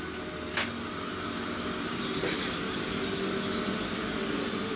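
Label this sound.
room hum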